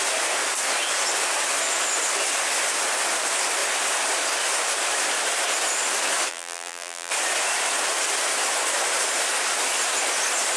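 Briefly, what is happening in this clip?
Heavy rain falling steadily on leafy trees and foliage, an even hiss that does not change, with no thunder.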